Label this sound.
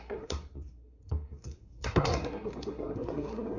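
adhesive tape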